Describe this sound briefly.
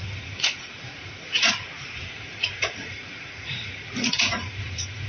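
Kitchen scissors snipping through raw prawn shells, cutting along the back to get at the intestine: about seven faint, sharp clicks at uneven intervals.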